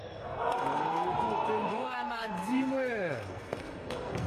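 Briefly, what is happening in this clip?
A basketball being bounced on a gym floor, with voices shouting and calling over the play as a basket is scored, all echoing in a large hall.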